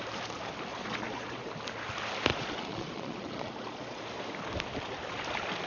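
Seaside ambience: a steady rush of wind and sea water, with scattered small clicks and one sharp tap a little over two seconds in.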